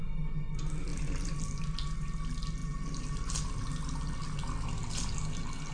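Water running from a tap into a sink, starting about half a second in, with a few splashes as a face is washed, over a low steady hum.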